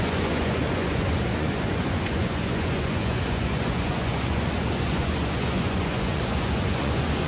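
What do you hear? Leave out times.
Glacial meltwater stream rushing over boulders.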